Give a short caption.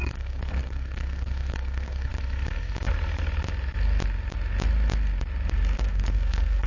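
Snowmobile engine running under way, a loud steady low rumble heaviest in the bass.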